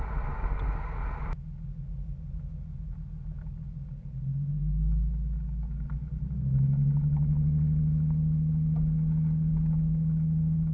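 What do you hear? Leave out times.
Infiniti G37x's 3.7-litre V6 exhaust heard from outside the car while driving, the note rising and falling as the car accelerates and lifts off, with road noise.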